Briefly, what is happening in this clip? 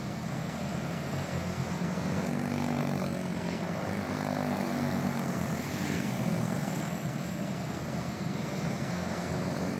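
A pack of quarter-midget race cars with Briggs & Stratton Animal single-cylinder four-stroke engines running at racing speed. The buzzing engine notes rise and fall over and over as the cars work through the turns and pass by.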